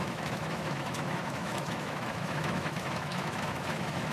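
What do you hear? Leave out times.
Heavy rain falling on a metal roof: a steady, dense hiss of rain dotted with countless sharp little ticks of drops hitting the metal.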